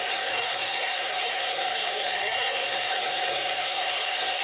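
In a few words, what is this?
milling machine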